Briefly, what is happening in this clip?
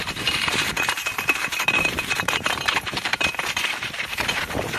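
Concrete cinder block dragged by a cord over dirt and gravel, scraping and knocking continuously.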